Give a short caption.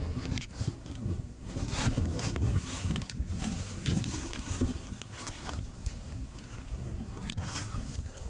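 Wind buffeting the microphone, a steady low rumble, with short rustles and crackles from dry reeds brushing past.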